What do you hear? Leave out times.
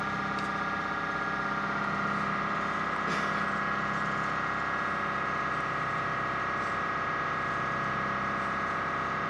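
A machine running steadily with a hum of several steady tones and a slow, regular pulse in its low end, with a few light clicks over it.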